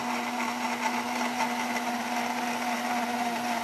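Electric mixer-grinder (blender) running steadily at a constant speed, churning bael fruit pulp with water and ice cubes in its plastic jar.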